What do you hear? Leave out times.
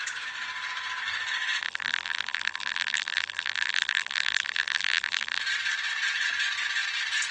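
Sound-decoder recording of a GE Dash 8 diesel locomotive played through the small speaker of an N scale model.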